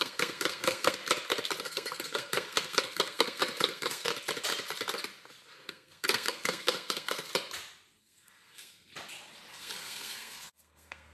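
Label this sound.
mixing bowl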